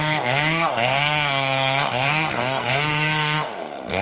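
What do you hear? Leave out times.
Two-stroke chainsaw cutting through the base of a sengon laut trunk.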